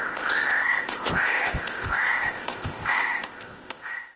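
A crow cawing over and over, short harsh calls about half a second apart, with sharp clicks among them; the sound cuts off abruptly near the end.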